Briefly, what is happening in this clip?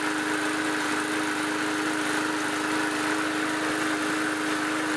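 Briggs & Stratton 3.5 hp single-cylinder four-stroke lawnmower engine running steadily at governed top speed, around 3100 to 3300 rpm, its governor tab bent forward to make it rev higher.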